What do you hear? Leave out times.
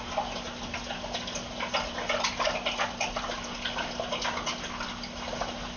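Two pot-bellied pigs eating breaded popcorn shrimp from metal bowls: a rapid, irregular stream of crunching, chewing and mouth smacks. A steady low hum runs underneath.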